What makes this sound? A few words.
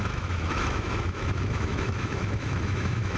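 wind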